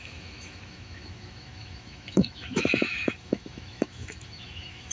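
Handling noise: a few scattered sharp clicks and taps, the loudest about halfway through, then a quick run of clicks with a faint hiss.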